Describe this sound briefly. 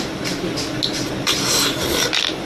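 Mouth sounds of eating river snails and rice by hand.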